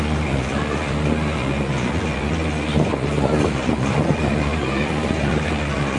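Steady low rumble of a ship's engine, with wind noise over it.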